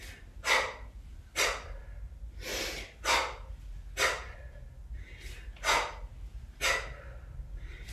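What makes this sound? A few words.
breathing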